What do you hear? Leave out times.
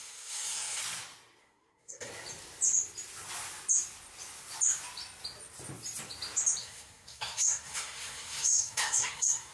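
A cordless drill driving screws in short runs.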